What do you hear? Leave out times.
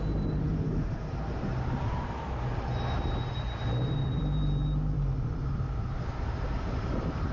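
A boat's engine running under way, its note shifting now and then, with a steady rush of wind and water against the hull.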